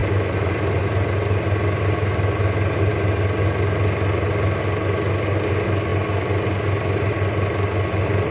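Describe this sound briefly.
Cine film projector running steadily: a constant motor hum with the fast, even clatter of the film-advance mechanism.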